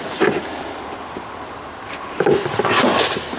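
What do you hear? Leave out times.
A plastic dishwasher spray arm knocking and rubbing on a wooden workbench as it is handled, a scattered series of clicks and knocks.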